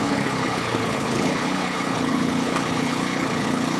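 Energizer eZV2000P portable inverter generator running. A fraction of a second in its engine note drops and settles to a lower, slightly unsteady speed as economy mode is switched on and the unit throttles down.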